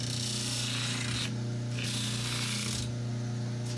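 Rubber recoil pad being ground on the spinning wheel of a Baldor bench grinder: two stretches of rasping grinding, each about a second to a second and a half long, as the pad is pressed to the wheel, over the steady hum of the running motor.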